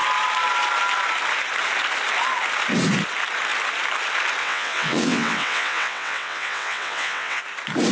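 Applause with a whistle near the start, slowly dying away. Three short low thuds come about two to three seconds apart.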